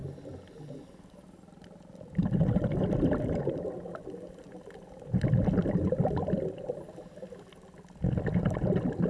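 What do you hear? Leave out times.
Scuba regulator exhalations heard underwater.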